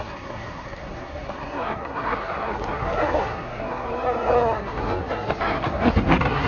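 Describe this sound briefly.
Wind buffeting the microphone of a camera on a moving bicycle: a loud rushing noise that swells and dips in gusts.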